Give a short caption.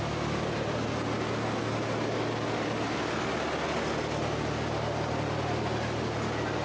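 Steady, even machine-like noise with a low hum underneath, unchanging throughout.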